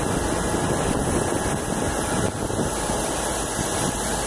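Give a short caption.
Boeing 777-200 airliner's jet engines running as a steady rushing noise during landing rollout and taxiing.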